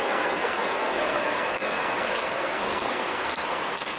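Rolling noise of a train moving away along the track, a steady hiss that slowly fades, with a few sharp clicks about three and a half and four seconds in.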